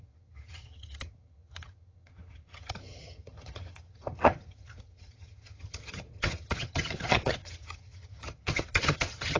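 Tarot cards handled on a wooden table: soft slides and taps at first, then, from about six seconds in, a quick run of crisp card snaps as the deck is shuffled.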